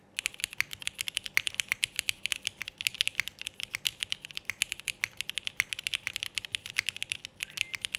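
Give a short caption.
Fast, continuous typing on a Neo65 mechanical keyboard with vintage Cherry MX Black linear switches and GMK doubleshot ABS keycaps, built plateless with no foam: a dense run of crisp keystroke clacks.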